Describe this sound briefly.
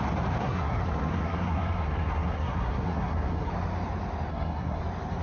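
Low rumble of a motor vehicle on a nearby road, slowly fading away as it drives off.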